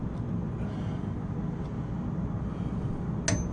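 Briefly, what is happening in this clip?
A hammer strikes a hub-cap wrench again and again to break loose an oil bath hub cap that was put on far too tight.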